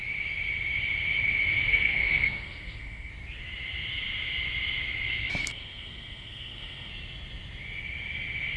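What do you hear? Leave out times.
Night insect chorus.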